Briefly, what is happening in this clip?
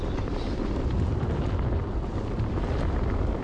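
Wind rushing over the camera microphone as a mountain bike rolls fast down a dirt trail, with the tyres rumbling on the ground and frequent clicks and knocks as the bike rattles over bumps.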